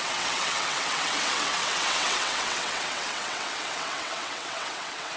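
Minibus driving through a flooded street, its wheels churning and splashing the floodwater in a steady rush of water noise. The rush swells about two seconds in as it passes close and eases near the end as it moves away.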